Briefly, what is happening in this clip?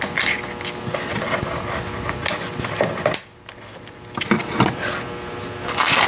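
Scattered clicks, taps and knocks of the plastic air filter housing of a Honda GX31 engine being handled and pressed into place over the carburetor, in irregular clusters. A faint steady hum runs underneath.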